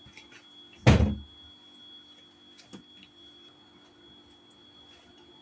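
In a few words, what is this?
thump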